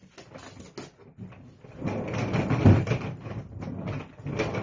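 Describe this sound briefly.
American Tourister Kamiliant hard-shell suitcase rolling on its single 360° spinner wheels across a tiled floor, a continuous rumble in long stretches with a short stop, and a few sharp knocks as it is pushed and turned.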